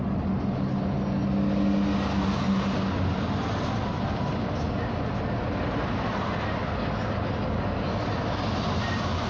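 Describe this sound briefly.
Cabin noise inside a SOR NB 18 articulated city bus driving at speed: a steady drone of engine and tyres on the road.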